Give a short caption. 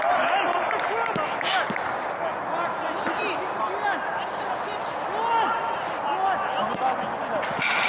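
A football being kicked and bouncing on an artificial-turf pitch.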